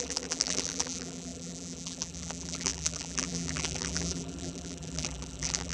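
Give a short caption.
Plastic wrapping crinkling and crackling in the hands in irregular bursts, as packaged durian bread is unwrapped and handled for a fishing bait mix.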